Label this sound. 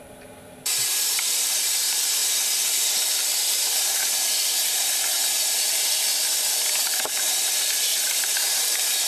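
CNC router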